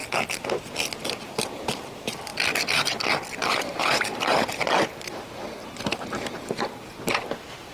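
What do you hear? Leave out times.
A metal spoon scraping the inside of a gutted gar's body cavity in quick, repeated strokes.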